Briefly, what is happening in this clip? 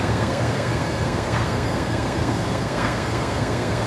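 Mazak CNC machining center running.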